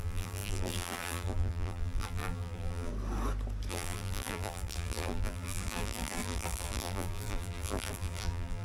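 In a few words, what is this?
plastic wrap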